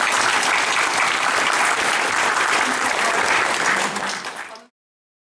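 Audience applauding steadily, then cut off suddenly near the end.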